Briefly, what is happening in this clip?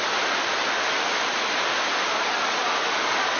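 Heavy rain falling, a steady dense hiss.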